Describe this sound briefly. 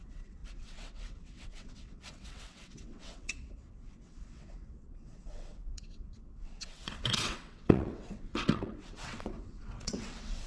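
Small metal clicks, clinks and scrapes as a hex key turns a bicycle rear derailleur's pulley bolt and the derailleur is handled over a wooden bench.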